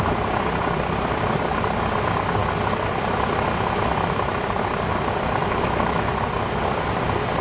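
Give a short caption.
Cessna A150M Aerobat's engine and propeller running steadily at landing-approach power, with wind noise, heard inside the cockpit.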